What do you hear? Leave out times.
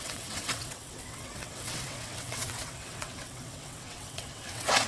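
Insect chirping.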